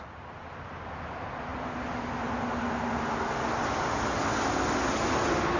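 Vehicle noise swelling gradually as something approaches, a steady rushing sound with a faint low hum in it.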